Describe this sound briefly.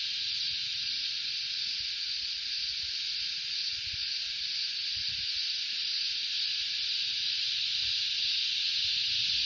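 A chorus of cicadas.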